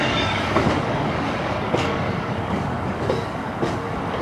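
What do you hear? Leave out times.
Bogie hopper wagons of a freight train rolling slowly past: a steady rumble of wheels on the rails, broken by irregular clanks and clicks, with a few short squeals from the wheels.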